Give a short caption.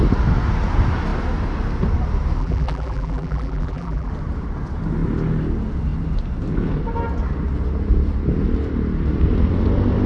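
City street traffic.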